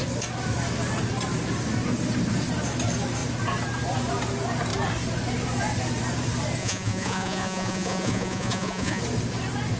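Fried rice sizzling on a hot steel hibachi griddle as a metal spatula stirs and scrapes it, with a few sharp clicks of the spatula against the plate. A steady low hum runs underneath.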